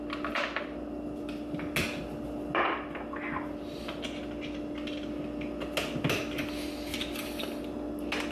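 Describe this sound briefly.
Power drill-driver running in four T25 Torx screws to fasten the shifter assembly into the plastic center console.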